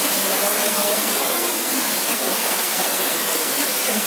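Rain falling steadily: a constant, even hiss.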